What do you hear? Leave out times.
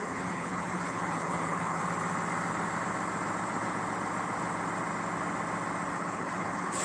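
SNCF X73500 diesel railcar arriving at the platform.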